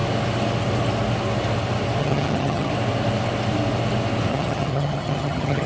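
A steady machine hum: a low drone with a few steady higher tones over a broad haze of noise, unchanging throughout.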